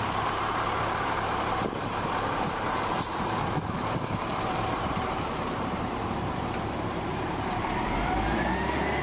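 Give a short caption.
International digger truck's diesel engine running steadily.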